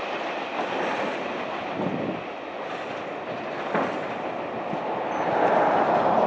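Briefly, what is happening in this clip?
Freight train cars rolling past at speed, their steel wheels clacking over the rail joints.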